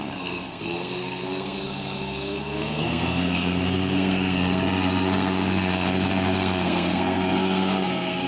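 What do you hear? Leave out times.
Paramotor trike engine and propeller building up from low revs, the pitch rising and falling with the throttle as the wing comes up.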